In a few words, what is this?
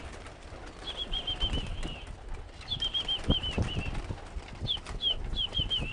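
pigeon wings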